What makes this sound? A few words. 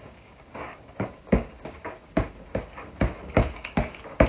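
punching ball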